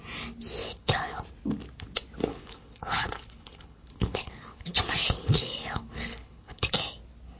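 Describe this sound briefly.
Soft talking mixed with wet chewing and mouth clicks from eating angel-hair candy, spun strands of caramelized sugar.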